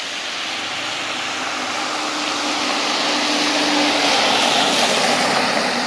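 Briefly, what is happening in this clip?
Freightliner snowplow truck pushing snow with its front plow blade: the engine running under the scrape and rush of snow along the blade.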